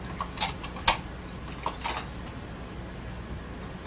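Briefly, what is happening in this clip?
Irregular light clicks of metal needles and a latch tool on a Bond knitting machine's needle bed, as stitches are dropped down and latched back up by hand, over a steady faint hum.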